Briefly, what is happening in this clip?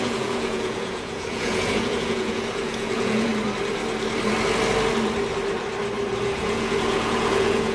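A motor vehicle engine idling nearby: a steady hum whose pitch wavers up and down.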